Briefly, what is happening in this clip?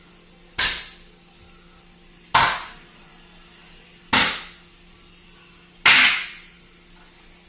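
Thin sheet of oiled parotta dough being stretched and slapped flat onto a kitchen countertop to thin it out.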